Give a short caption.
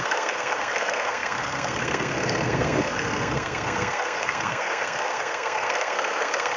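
Motorboat engine running with water rushing along the hull.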